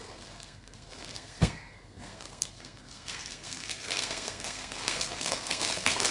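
A single sharp thump about one and a half seconds in. Then, from a little before halfway, thin plastic crinkles and crackles more and more loudly as a folded silk saree is pushed into its clear plastic cover.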